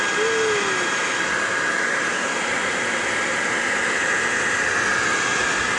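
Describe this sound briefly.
Old Revlon hand-held hair dryer blowing continuously with a steady whine over its rush of air, drying a coat of chalk paint.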